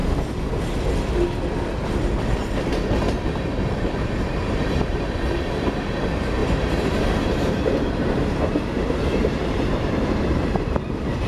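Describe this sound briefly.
Freight train cars (tank cars, coal gondolas and covered hoppers) rolling past at close range: steel wheels on the rails making a steady, loud noise.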